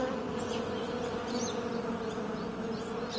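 Bees buzzing in a steady drone, with faint short high chirps over it.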